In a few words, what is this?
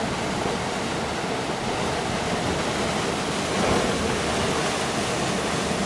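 waterfall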